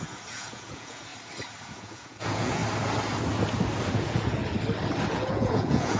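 A pilot boat running close alongside: the steady hum of its engine under the rushing of its bow wave, with wind on the microphone. It gets suddenly much louder about two and a half seconds in.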